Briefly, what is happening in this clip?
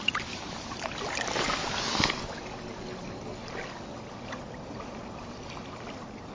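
Shallow lake water lapping and splashing around a hand holding a caught fish under the surface to revive it before release. There are scattered small splashes and drips.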